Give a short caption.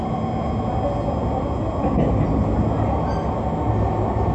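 Kawasaki C151 MRT train running at steady speed, heard from inside the carriage.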